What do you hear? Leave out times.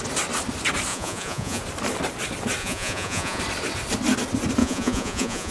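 Hand-held abrasive pad (the kit's number 4 pad) rubbed over a plastic headlight lens, a continuous scratchy rubbing: the last pad stage of a headlight restoration, taking the haze off the lens.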